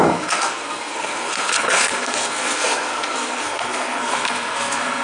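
A hotel room door thuds shut, the loudest sound, followed by several separate sharp clicks and small knocks over a faint steady room hiss.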